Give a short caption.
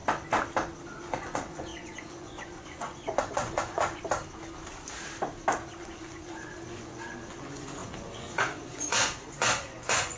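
A series of sharp knocks: small clusters of lighter ones.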